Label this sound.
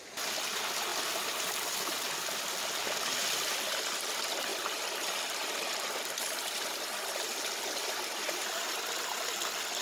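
running water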